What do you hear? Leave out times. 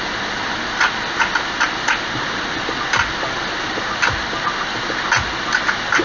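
Automatic car wash heard from inside the car: a steady hiss of water and foam washing over the windshield, broken by irregular sharp ticks.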